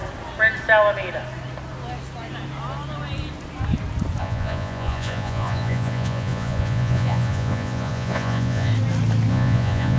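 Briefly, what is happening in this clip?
A horse's hoofbeats on sand arena footing as it comes down from a canter to a trot and walk.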